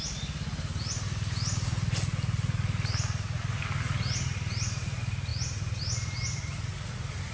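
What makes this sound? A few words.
bird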